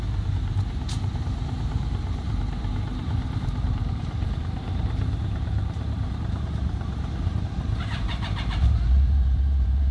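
Motorcycle engines idling; about seven and a half seconds in, a short rattle of starter cranking, and a second later a Yamaha FJ's inline-four catches and settles into a steady idle, louder than the rest.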